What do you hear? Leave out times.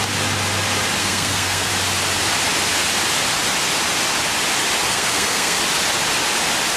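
Steady, even rushing noise of wind and rain.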